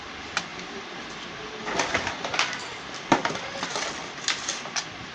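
Handling noise: scattered clicks, knocks and rustling as a plastic toy car and its cardboard box are moved about on a hard floor, with one sharper knock about three seconds in. A faint, low cooing call is heard under it.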